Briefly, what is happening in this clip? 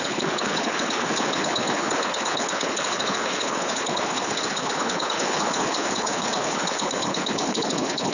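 Powered paraglider's two-stroke paramotor engine running steadily, a fast even buzz.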